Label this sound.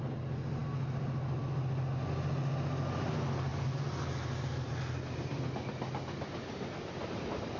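diesel locomotive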